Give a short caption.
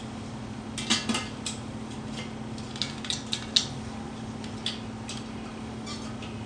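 Scattered light clicks and clinks of a pop-up drain stopper and its lever knocking against a porcelain sink as they are fitted into the drain tailpiece, over a steady low hum.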